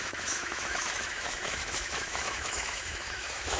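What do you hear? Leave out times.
Axial Capra 4WS RC rock crawler climbing a rock pile: its tyres and chassis click, knock and scrape on rock and crusted snow over a steady low drivetrain hum.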